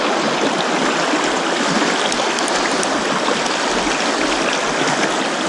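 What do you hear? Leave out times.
Rushing water of a river rapid, a steady hiss.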